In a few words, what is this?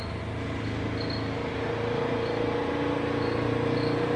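UTV engine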